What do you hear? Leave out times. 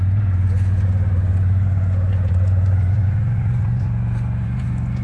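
ATV engine running close by.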